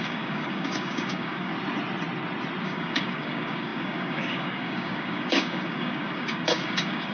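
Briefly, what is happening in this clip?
Small objects being handled and set down on a table.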